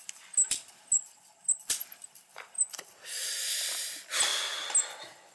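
A smoker breathing in and then blowing out cigarette smoke: two long breathy hisses in the second half. Under them runs a light, even ticking about twice a second.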